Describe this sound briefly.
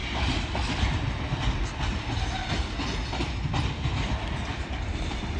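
Container freight train passing, a steady rumble with the wagons' wheels clicking over the rail joints.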